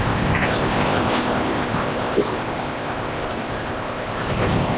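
Ocean surf: a steady rush of breaking waves, swelling slightly near the end.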